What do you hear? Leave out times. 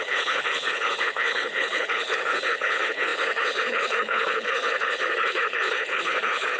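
LGB garden-scale model trains running on outdoor track with a fast, continuous rattle of wheels and motor.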